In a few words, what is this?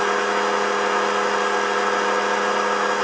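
trim router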